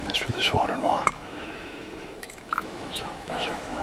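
A priest's quiet, almost whispered prayer in two short phrases, with a few light clicks in between.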